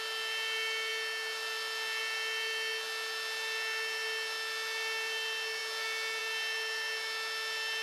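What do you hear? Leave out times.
Handheld wood router's electric motor running steadily at full speed with a high whine, its small pointed bit plunged into the wooden sign to cut small dots.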